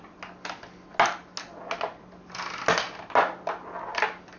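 Small balls from a wooden toy catapult game clicking and bouncing on the wooden game board and dropping into its tray, with the catapult being worked by hand: a string of about ten sharp, light taps at uneven spacing, the loudest two about two and a half seconds in.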